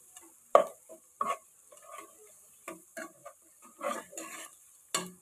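A spatula stirring and scraping fried onions, garlic and ginger around a nonstick pot, in irregular strokes with a few sharp knocks against the pan, over a faint sizzle of hot oil.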